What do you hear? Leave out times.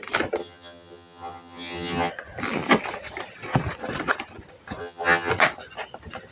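Doll packaging being handled and taken apart: cardboard backing card and plastic pieces scraping, rustling and tearing.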